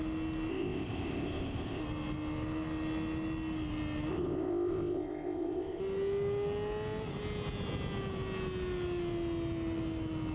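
Yamaha YZF-R6's 599 cc four-cylinder engine running under way, holding a steady note. It climbs in pitch for a few seconds from about the middle, then eases back down near the end.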